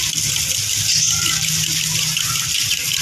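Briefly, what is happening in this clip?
A fork beating raw eggs in a ceramic bowl, its tines clicking quickly against the bowl, over a steady hiss.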